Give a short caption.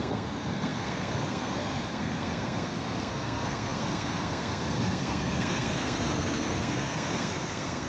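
Heavy Atlantic surf breaking against a rocky shoreline: a continuous rush of churning white water.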